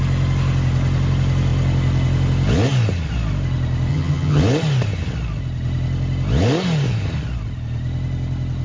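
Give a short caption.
Honda CB1100RS's air-cooled inline-four idling steadily through a Moriwaki exhaust.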